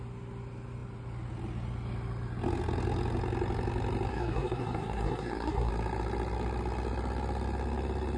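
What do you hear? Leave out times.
Diesel tractor engines, a three-cylinder Sonalika DI 50 and its opponent, running hard at full throttle, pulling against each other in a tug-of-war with black smoke pouring out. The engine note jumps abruptly several times.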